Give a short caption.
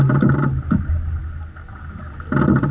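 Water rushing along the hull of a Beneteau First 337 sailing yacht under way, a steady low rush.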